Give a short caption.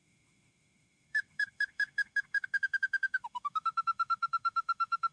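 Hatong, a bamboo bird-call whistle, blown to lure birds toward a mist net. It opens with a quick run of short rising chirps ending in a longer rising note.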